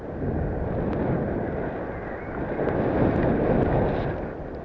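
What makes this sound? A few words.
wind and snow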